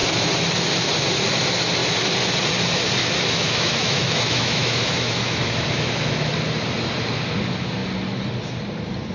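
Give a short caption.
High-pressure water jets of a Mark VII AquaJet XT touchless car wash spraying the car, heard from inside the cabin.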